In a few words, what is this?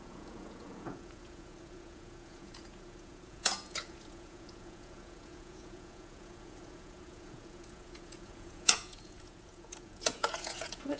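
spoon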